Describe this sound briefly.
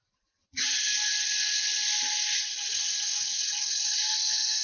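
Robotic welding torch reamer cleaning the torch tip.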